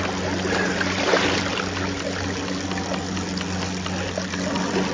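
Creek water rushing in an even hiss over a steady low hum, with a few faint ticks.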